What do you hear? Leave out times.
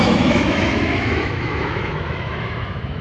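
A jet aircraft passing by.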